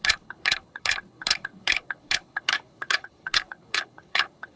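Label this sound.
clapsticks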